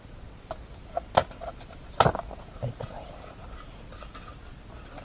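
Two sharp chops of a large knife through cooked chicken into a wooden chopping board, under a second apart, with a few lighter taps and handling sounds around them.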